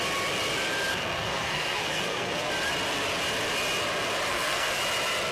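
F-35B jet hovering in vertical-landing mode, its engine and lift fan running: a steady, loud noise with thin high whining tones that come and go.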